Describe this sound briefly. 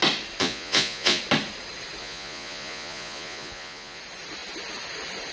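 Hand hammering on bamboo.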